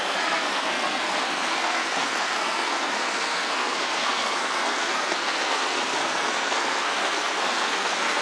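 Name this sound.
waterfall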